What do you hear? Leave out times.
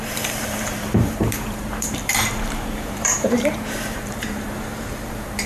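People eating instant noodles: scattered clicks of forks and spoons against plates, with soft chewing and slurping, over a faint steady hum.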